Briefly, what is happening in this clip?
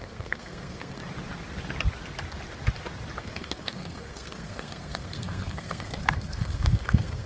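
Rain falling steadily, with many separate drops ticking close by over a soft hiss.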